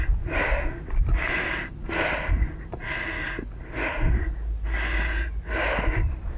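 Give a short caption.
A person panting hard, close to the microphone.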